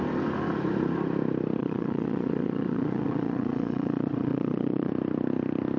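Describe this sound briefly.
Kawasaki KLX230's single-cylinder four-stroke engine running on the move, its pitch rising and falling with the throttle, with a few short drops in level along the way.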